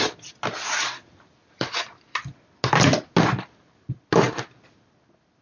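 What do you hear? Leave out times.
Rotary cutter slicing through layered cotton fabric along an acrylic quilting ruler on a cutting mat.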